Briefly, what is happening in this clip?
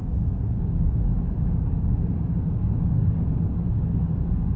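Steady low rumble of road and engine noise inside a moving car's cabin.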